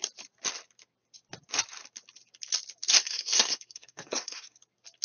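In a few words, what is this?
plastic wrapper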